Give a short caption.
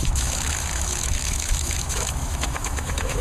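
Water from a garden hose spattering onto a grass lawn, under a steady low rumble, with a few short clicks and splashes.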